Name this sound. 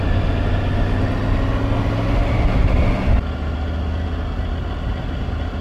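motorcycle engine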